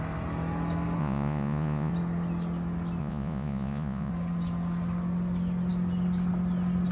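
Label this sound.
motor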